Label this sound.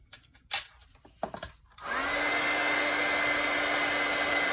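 heat tool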